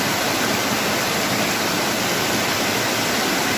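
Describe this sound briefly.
Shallow mountain stream rushing steadily over rocks and small cascades.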